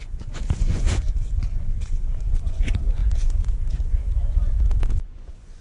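Wind buffeting a handheld camera's microphone, a heavy low rumble with repeated knocks and rustles from the camera being handled; it cuts off abruptly near the end.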